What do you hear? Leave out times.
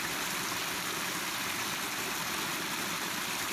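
Floodwater rushing steadily over a small overflow weir, a constant churning rush of water running high after rain.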